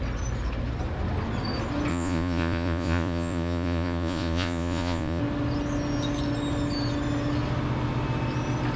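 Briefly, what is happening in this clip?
Liebherr R976 crawler excavator running steadily as it works.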